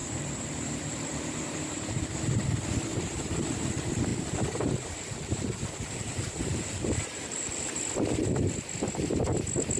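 Wind buffeting the microphone in uneven gusts, heaviest near the end, over a steady high-pitched tone.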